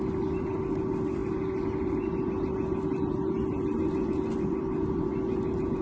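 Steady low hum with one constant tone over an even rumbling hiss: the background noise of a nest camera's microphone.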